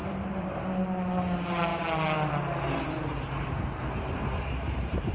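A single-engine propeller aerobatic race plane flying past, its engine note falling in pitch as it goes by and loudest about one and a half seconds in.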